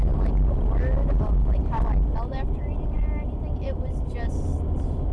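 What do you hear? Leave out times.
Loud, steady low rumble of a car's road and engine noise inside the cabin while driving.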